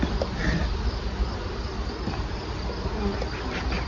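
Honeybees humming around an open hive, with a few faint clicks of the hive tool working the frames.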